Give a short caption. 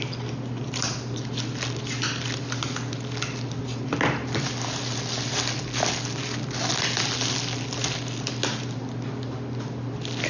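Plastic bubble wrap crinkling and crackling in irregular bursts as it is handled and pulled off a boxed item.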